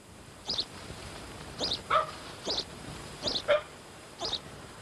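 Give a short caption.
Dog yapping over and over.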